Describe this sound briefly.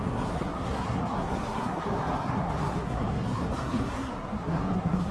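A tram running along its track, heard from inside the passenger car: a steady low rumble with no sudden events.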